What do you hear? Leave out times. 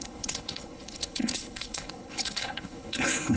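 Plastic parts of a 1/100 Master Grade 00 Raiser Gunpla kit being handled and pressed together: many small sharp clicks and taps.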